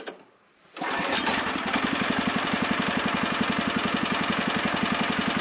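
Small single-cylinder gasoline engine of a Woodland Mills sawmill being started: a brief rattle of cranking, then it catches about a second in and settles into a steady, even running idle. It starts readily even though it has sat a while with gas left in the carburetor.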